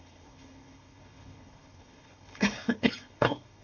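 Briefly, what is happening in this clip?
A short fit of coughing.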